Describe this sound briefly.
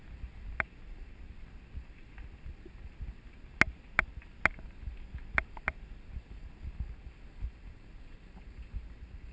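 Mountain bike rolling over a rough, stony dirt trail: a steady low rumble from the tyres, broken by irregular sharp clicks and knocks as the bike jolts over stones.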